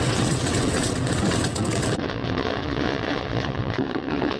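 Scissors cutting into a plastic mailer bag and the plastic rustling as it is handled, with a few short sharp clicks in the second half, over a steady machine-like hum.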